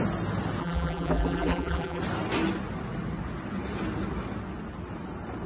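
City street traffic noise: a steady rumble and hiss, a little louder in the first few seconds.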